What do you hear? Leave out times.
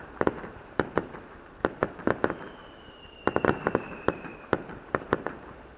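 Aerial fireworks display.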